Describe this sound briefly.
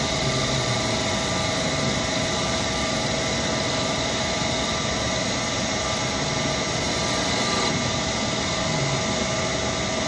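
Shopmaster Mill Turn, converted to CNC, running as a lathe through a dry turning pass with no coolant. The spindle runs with a steady whine and several fixed tones, while the axis servo drives move the tool, heard as short low rising and falling tones.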